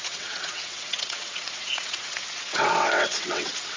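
Shrimp frying in a nonstick skillet: a steady sizzle with fine crackling. A brief voice-like sound comes about three seconds in.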